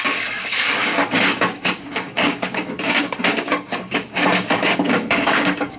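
Tailgate latch assembly and small metal parts clinking and rattling in a series of irregular knocks and clicks as they are worked into place inside a steel Bronco tailgate.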